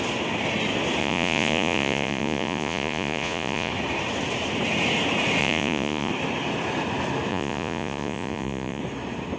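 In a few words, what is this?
train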